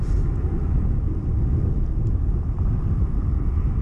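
Steady rushing and buffeting noise of riding a bicycle, mostly wind on the microphone of a camera carried on the bike.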